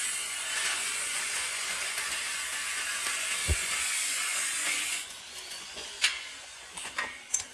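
A steady high hiss that stops about five seconds in, followed by a few sharp clicks and knocks.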